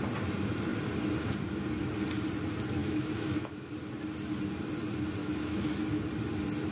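Corned beef and shredded cabbage sizzling in a hot frying pan as they are stirred with a wooden spoon, with a few light knocks of the spoon. A steady mechanical hum runs underneath.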